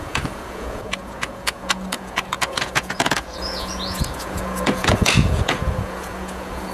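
Small brass weights clicking and knocking as they are pulled out of their wooden box and set down on a plastic tray: a quick run of sharp clicks, then a few louder knocks about four and a half to five and a half seconds in.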